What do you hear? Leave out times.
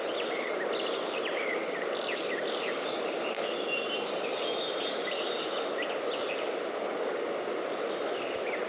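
Outdoor ambience of small birds chirping in the trees over a steady background hum of environmental noise.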